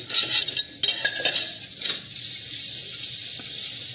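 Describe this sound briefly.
Kitchen cooking sounds.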